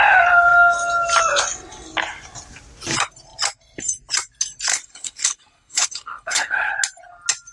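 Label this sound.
rooster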